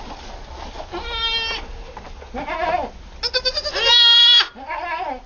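Kiko goat kids bleating: four calls in quick succession. Two are high and level and two are lower and wavering, and the third is the longest and loudest.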